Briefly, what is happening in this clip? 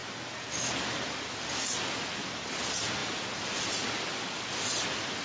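Frederick Reynolds 7/8 heavy wedge straight razor scraping through lathered stubble on the cheek.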